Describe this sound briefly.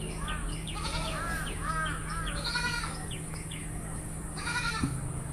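Birds chirping and calling, many short calls overlapping.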